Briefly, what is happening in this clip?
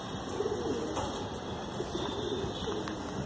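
Flock of Indian desi high-flyer pigeons cooing, several birds' low coos overlapping.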